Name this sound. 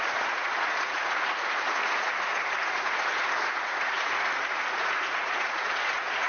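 applause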